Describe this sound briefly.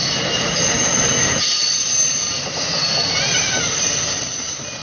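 MARC commuter train of double-deck coaches rolling past at close range, its wheels squealing high-pitched over the rumble of the cars.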